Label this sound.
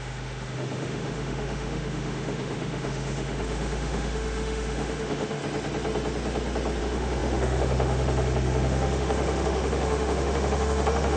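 truck engine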